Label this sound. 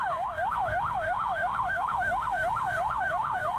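siren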